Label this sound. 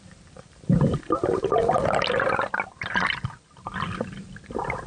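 underwater water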